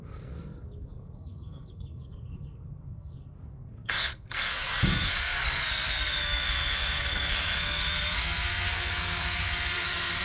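Cordless drill driving a mounting screw into a trailer's aluminium skin. A short blip, then a steady whine for about six seconds that steps up slightly in pitch partway through and stops near the end.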